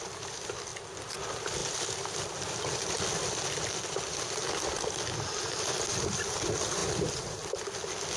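Shallow water lapping, with irregular small splashes from waterbirds feeding with their heads under the surface over a steady hiss.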